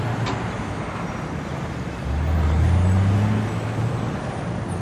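A motor vehicle engine running over a bed of road noise, growing louder with a slight rise in pitch about two seconds in, then easing off.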